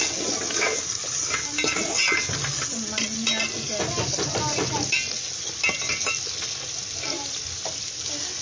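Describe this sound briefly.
Chicken, sliced onions and green chillies sizzling in hot oil in a metal pot, while a slotted metal spoon stirs them, scraping and clinking against the pot in irregular strokes.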